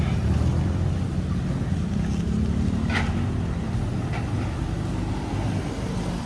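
Motorcycles and a pickup truck driving up off a river car-ferry ramp, over a steady low engine rumble. Three short high-pitched sounds break through the rumble.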